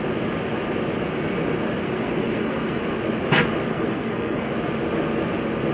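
Steady low rumbling background noise of a depot yard on an old camcorder sound track, with no distinct engine note. A sharp click at the very start and another about three seconds in mark the edits between clips.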